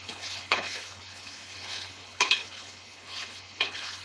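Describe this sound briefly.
A wooden spoon stirring shrimp and mussels in a sizzling sauce in a stainless steel pan.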